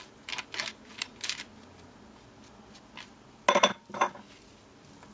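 Soft rustles and light clicks of grated zucchini sliding out of a plastic bowl onto dough, then a short cluster of sharp knocks about three and a half seconds in as a silicone spatula scrapes and knocks the bowl clean.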